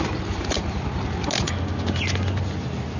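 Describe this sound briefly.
Fish being scaled against the metal blade of a boti, heard as occasional sharp scrapes and clicks.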